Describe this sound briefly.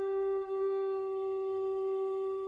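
A conch shell (shankh) blown in one long note.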